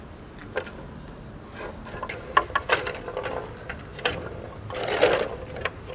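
Plastic ball rolling and rattling around the tracks of a tiered cat track toy as kittens bat it: irregular clicks and knocks that come thicker and louder from about two and a half seconds in.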